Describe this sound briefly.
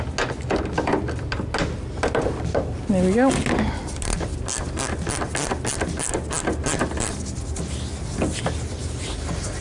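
Hand ratchet on a socket extension running in a 10 mm bolt.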